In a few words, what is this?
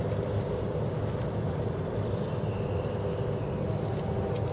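traffic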